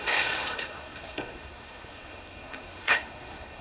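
Small handling noises from a mobile phone being held and moved: a brief rustle just after the start, a faint click, and a single sharp click about three seconds in.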